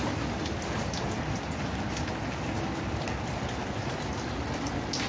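Steady rain falling, an even hiss with scattered individual drops ticking close by.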